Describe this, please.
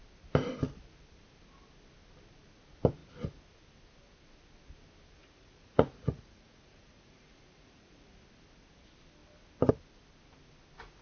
putting some solid objects on the table
wooden, objects, blocks, table, solid